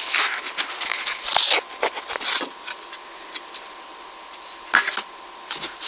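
A clear plastic set square handled and slid over paper: irregular scrapes and rustles, with two sharp clicks, one about a second in and one about four and a half seconds in.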